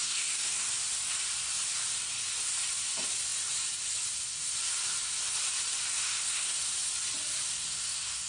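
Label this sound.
sizzling steak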